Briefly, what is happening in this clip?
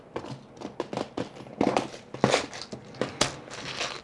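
Rummaging through a spare-screw set: irregular clicks, clinks and rattles of small screws and plastic parts being picked through.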